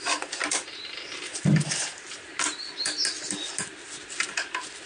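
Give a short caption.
Scattered light metallic clicks and clinks of wrenches and a long bar working against the rocker arms and springs of a BMW N52 cylinder head, as a spring is levered toward its seating tabs.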